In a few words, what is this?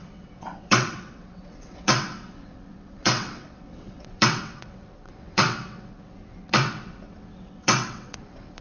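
loudspeaker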